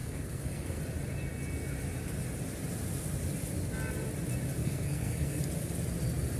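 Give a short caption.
A steady low rumble with a faint high hiss above it, unchanging throughout.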